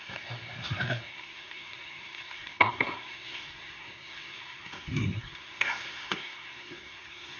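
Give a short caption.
Bean sprouts and fried tofu sizzling in a wok as a metal spatula stirs them, with scraping and several sharp clacks of the spatula against the wok.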